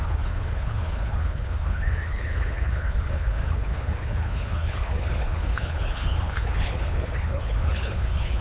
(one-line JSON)
{"title": "Back Ln, York, UK - Ryedale Show ... sheepdog trials ...", "date": "2017-07-25 11:30:00", "description": "Sheepdog trials ... open lavalier mics clipped to sandwich box ... plenty of background noise ...", "latitude": "54.25", "longitude": "-0.96", "altitude": "50", "timezone": "Europe/London"}